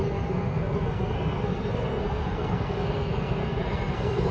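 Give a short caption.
Cabin noise inside a Bombardier Movia C951 metro car running underground: a steady rumble of wheels and running gear.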